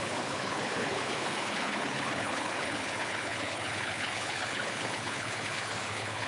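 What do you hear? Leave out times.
Loaded iron-ore train rolling past close by: its diesel-electric locomotives, including EMD SD40-2s, drone steadily under load over the roar of steel wheels on the rails.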